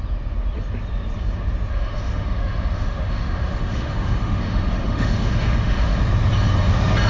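Diesel freight locomotives, led by a Union Pacific unit, approaching on the line. Their steady engine rumble grows louder as the train draws near.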